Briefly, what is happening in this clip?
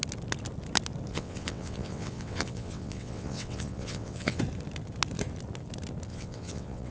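Log fire burning: a steady low rush of flame with irregular sharp crackles and pops scattered through, a few pops standing out louder than the rest.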